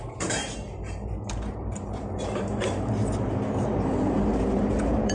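A few sharp clicks from chopsticks and mouth sounds while noodles are eaten, over a low steady motor hum that grows louder in the second half.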